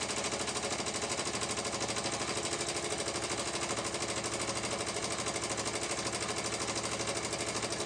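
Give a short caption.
Modified twin-cylinder Mamod MEC1 toy steam engine running fast, a steady, rapid stream of exhaust beats and mechanical clatter from its small oscillating cylinders.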